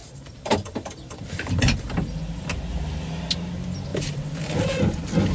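Inside a Volkswagen Golf: a click and then a loud thump as the driver's door is opened, followed by a steady whirring hum for about three seconds.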